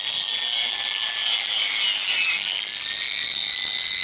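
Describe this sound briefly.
Small power sander with a foam-backed sanding disc wet-sanding a plastic motorcycle headlight lens: a steady, high-pitched gritty hiss of abrasive on plastic that swells and eases as the pad is pressed and moved. This is the sandpaper step that cuts away the yellowed, scratched surface of the lens.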